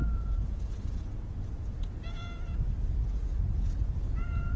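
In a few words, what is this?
cat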